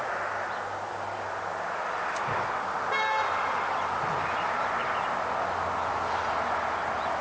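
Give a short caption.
Steady road traffic noise.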